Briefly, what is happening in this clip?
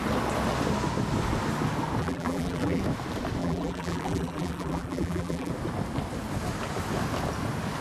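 Freight train's tank cars and boxcars rolling past with a steady rumble, mixed with wind buffeting the microphone and cars driving by close to it.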